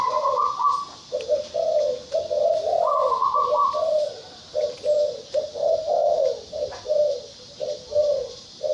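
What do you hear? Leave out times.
Birds calling: short low notes in quick succession, over and over.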